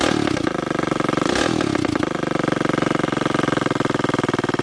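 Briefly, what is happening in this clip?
A 200cc pitbike's single-cylinder engine, freshly rebuilt with a new cylinder, running steadily while the bike stands still.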